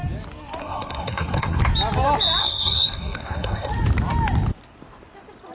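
Sounds of a football match: voices calling out on and around the pitch over a low rumble, with several sharp knocks, and a referee's whistle blown once and held for about a second, about one and a half seconds in. The sound drops away suddenly near the end.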